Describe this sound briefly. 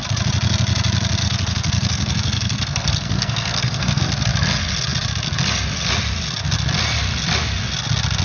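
Ducati Streetfighter V4 Lamborghini's V4 engine idling warm through its stock catalysed, muffled exhaust, with the dry clutch clattering loudly over a quiet, restrictive exhaust note.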